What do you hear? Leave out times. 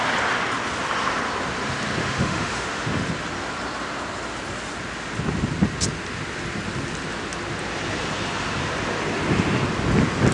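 Light, irregular footsteps on a dirt path.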